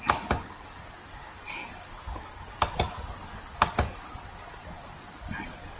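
Computer mouse button clicking: three quick pairs of sharp clicks a fraction of a second apart, then a single click near the end, over faint room noise.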